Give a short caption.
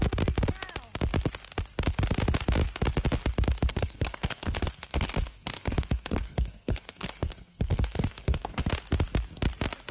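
Phantom Storm Runner firework fountain going off: a dense, continuous run of rapid cracks and pops.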